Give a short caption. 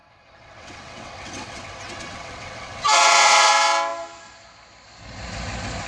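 Freight train's EMD G22UB diesel locomotives sounding two horn blasts.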